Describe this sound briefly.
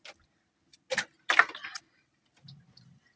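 Water splashing and dripping aboard a small fishing boat.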